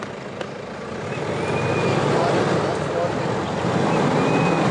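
Toyota Hilux engine revving under load as the 4WD climbs a steep dirt track. It swells twice, loudest near the end.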